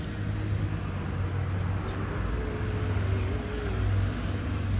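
Road traffic noise: a steady low engine hum under an even wash of street noise, with a faint wavering tone for about two seconds midway.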